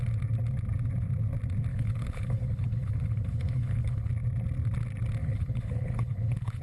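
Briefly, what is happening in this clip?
Steady low drone of a vehicle under way, engine and road or wind noise at an even, unchanging pace.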